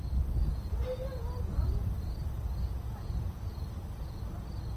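Crickets chirping outdoors in a steady rhythm, about two chirps a second, over a constant low rumble. A faint voice is heard briefly about a second in.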